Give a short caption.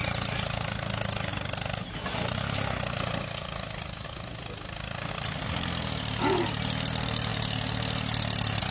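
Tractor engine running steadily, with a few brief dips in level.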